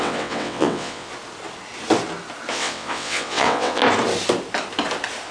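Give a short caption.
Cedar strips knocking and rubbing against each other as a strip is pressed and worked into the gap in the canoe hull.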